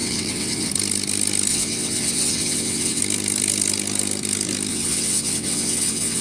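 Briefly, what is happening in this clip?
P-51 Mustang's V-12 piston engine running steadily at idle on the ground, with no change in pitch or level.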